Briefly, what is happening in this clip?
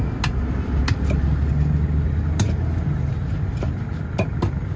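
Knife chopping into a large catla fish on a wooden log chopping block, giving sharp knocks.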